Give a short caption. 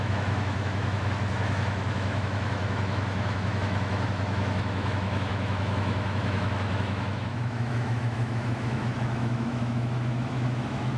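Napier Deltic two-stroke diesel engines of Class 55 Deltic locomotives running loudly as a Deltic-hauled train pulls out.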